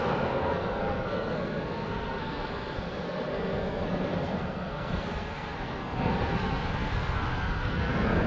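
Fairground thrill ride running: a steady mechanical hum with a faint whine over it. About five and a half seconds in, heavier wind rumble on the microphone comes in and stays.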